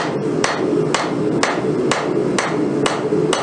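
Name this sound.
hammer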